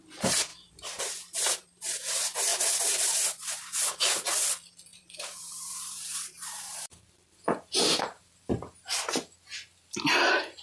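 Paintbrush bristles scrubbing back and forth on a rough plastered wall, brushing on a nopal-mucilage waterproofing wash. Quick rasping strokes come two or three a second, then one longer stroke and a short pause about two-thirds of the way through before the strokes resume.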